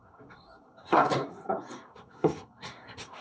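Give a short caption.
A small ball knocking against an over-the-door mini basketball hoop and the door it hangs on.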